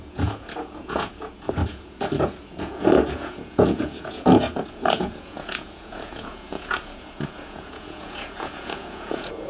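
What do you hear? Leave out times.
Irregular knocks, scuffs and clicks of movement indoors: footsteps and handled objects.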